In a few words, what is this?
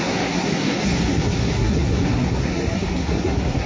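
surf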